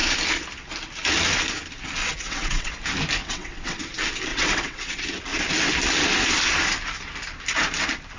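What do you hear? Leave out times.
Packing material being handled during unboxing.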